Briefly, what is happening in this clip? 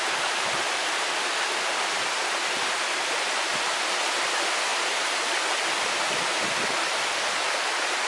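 Shallow stream running over stones and small cascades, a steady rush of water.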